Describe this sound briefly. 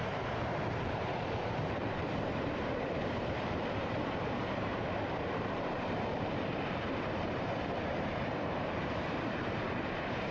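Steady roar of high-pressure gas rushing from blown-out oil and gas wells, in three stretches.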